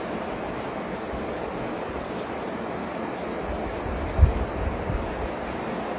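Steady outdoor background noise, with a few faint, short, high chirps and a single low bump about four and a half seconds in.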